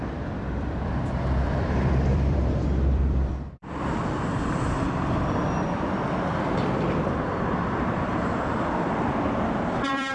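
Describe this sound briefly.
Heavy trucks driving past with engines running and tyre noise, in several separate passes.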